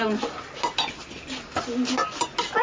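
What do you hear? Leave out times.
Metal ladle scraping and clinking against an aluminium cooking pot and steel plates as cooked rice is served, with sharp clinks scattered throughout.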